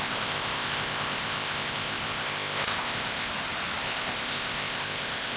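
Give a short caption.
Waterfall and the white-water cascades below it: a steady rushing of falling water at an even level throughout.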